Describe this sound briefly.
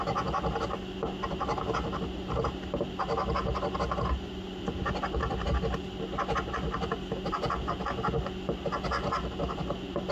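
A large coin scratching the coating off a paper scratch-off lottery ticket in quick back-and-forth strokes, with short pauses now and then.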